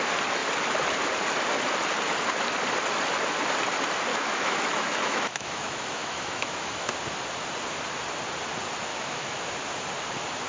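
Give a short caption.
Mountain stream rushing over boulders.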